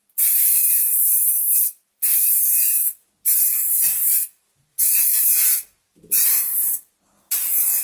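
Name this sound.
spray can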